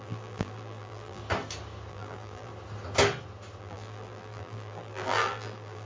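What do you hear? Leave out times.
Metal rifle parts clinking and knocking as they are handled and worked by hand, in irregular single knocks with pauses between, over a steady low hum.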